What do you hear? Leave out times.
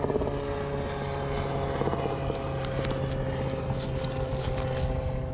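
A steady engine drone holding one even pitch.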